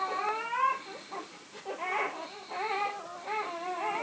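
A litter of newborn puppies squealing and whining as they nurse, several high, wavering cries overlapping, with a short lull a little after a second in.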